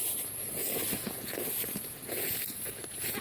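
Goats bleating faintly a few times, the last call near the end wavering, over soft rustling in tall grass.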